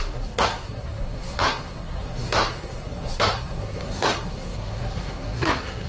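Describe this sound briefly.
A mallet striking a rod held against a person's back for a percussive chiropractic adjustment.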